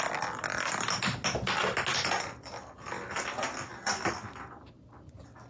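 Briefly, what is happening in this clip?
Rapid tapping and clattering of a small ball and a kitten's paws on a hardwood floor as the kitten bats and chases the ball.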